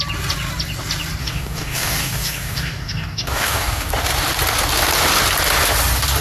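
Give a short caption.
Dry palm fronds rustling and scraping inside a concrete culvert pipe as they are dragged in and laid down.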